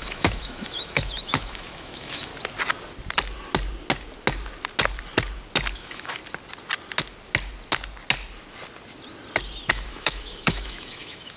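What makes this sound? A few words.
hatchet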